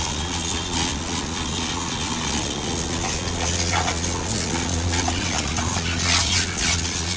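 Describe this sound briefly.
Water jet from a pressure-washer spray gun hissing as it sprays onto a motorcycle's bodywork and wheels, with spatters as the stream moves over the surfaces.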